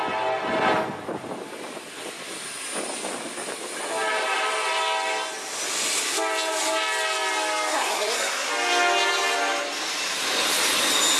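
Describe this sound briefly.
GE Dash 9-40CW diesel locomotive's horn blowing three blasts as it approaches, the last the longest.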